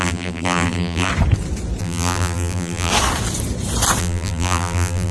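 A person's footsteps in crusted snow, walking at about two steps a second.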